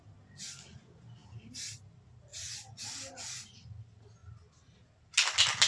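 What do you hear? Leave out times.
Spray paint hissing out in short bursts.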